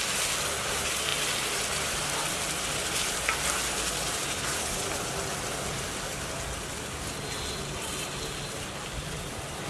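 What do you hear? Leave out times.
Tomato puree and onions sizzling in hot oil in a kadai, stirred with a wooden spatula.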